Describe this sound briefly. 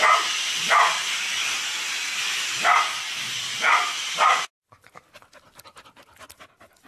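A dog barking at a canister vacuum cleaner, about eleven sharp barks over the vacuum's steady hiss.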